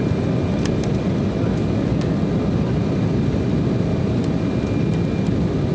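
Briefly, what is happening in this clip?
Steady cabin noise inside an Embraer 190 airliner in flight: the drone of its twin GE CF34 turbofans and rushing airflow over the fuselage, with a faint steady whine and a few faint clicks.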